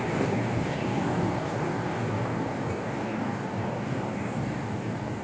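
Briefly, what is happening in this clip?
Wind blowing across a phone's microphone: a steady, rough low noise with no breaks.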